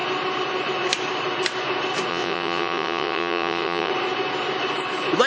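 LeBlond Regal engine lathe running under power, a steady machine whine with several held tones at an even level. Two light clicks come between a half and one and a half seconds in.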